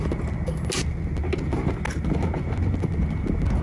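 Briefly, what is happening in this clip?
Scattered light clicks and taps of hands handling and seating the cover of a wall-mounted Tesla Wall Connector.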